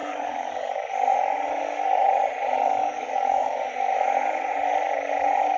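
A chorus of frogs calling after rain: many overlapping calls make a steady, dense din, with lower drawn-out calls swelling and fading about once a second.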